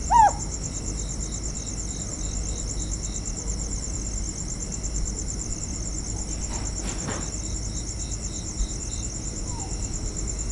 Soundscapes > Nature
Chim Đêm - Night Birds 2025.12.08 21:22
Night and 2 birds (1 bird very close in bannana tree about 1 meter and other bird far). Record use Zoom H4n Pro 2025.12.08 21:22
nature, night